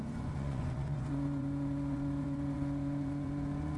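Caterham Seven race car's engine running steadily at high revs, heard from the open cockpit with wind and road noise underneath, as the car eases off slightly through a bend. A higher tone joins the engine note about a second in.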